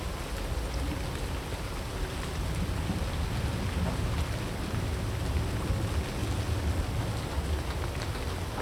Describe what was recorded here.
motorboat, airplane, airgun, people, birds, dog, rain